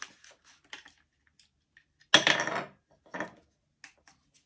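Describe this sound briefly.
Small clicks, taps and light rattles of 500 series telephone handset parts and the handset cord's metal strain-relief sleeve being handled and fitted.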